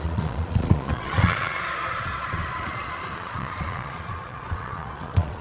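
Repeated low thuds of a ball bouncing and feet on a hall floor. A steady rushing noise comes in about one and a half seconds in and slowly fades.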